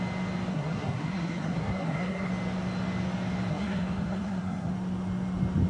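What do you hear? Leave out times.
Federal Signal 2001-DC electromechanical warning siren sounding during a test: a steady, unbroken tone with no rise and fall, slowly getting a little louder.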